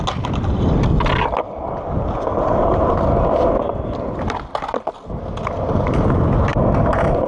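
Skateboard wheels rolling over a concrete skatepark surface, swelling and fading as the board picks up and loses speed. Sharp clacks from the board sound through it, most clustered about four and a half seconds in.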